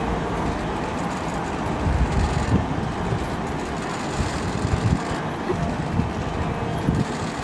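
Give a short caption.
Steady rushing and splashing of a wildebeest herd crossing a river, with irregular low thumps.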